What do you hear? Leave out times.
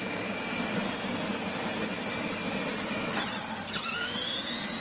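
Children's battery-powered ride-on car driving on asphalt: a steady rolling rumble from its plastic wheels with a faint high electric-motor whine.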